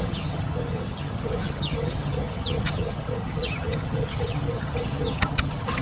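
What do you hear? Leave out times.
Farm-field ambience: scattered short bird chirps over a low rumble.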